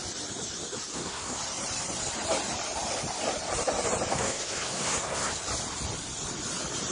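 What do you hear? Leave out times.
Water jet of a Karcher K2 electric pressure washer, at about 1000 PSI, hissing steadily as it sprays into a truck's engine bay.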